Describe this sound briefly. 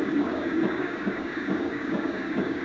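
Fetal heartbeat played through the ultrasound scanner's Doppler speaker.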